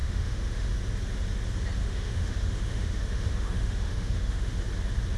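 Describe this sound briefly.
Steady low rumble of a vehicle on the move.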